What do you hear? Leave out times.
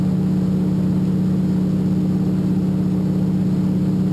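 De Havilland Canada DHC-2 Beaver's nine-cylinder radial engine and propeller running steadily, heard from inside the cockpit as a loud, even drone with a strong low hum.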